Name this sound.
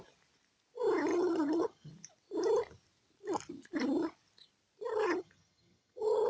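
cat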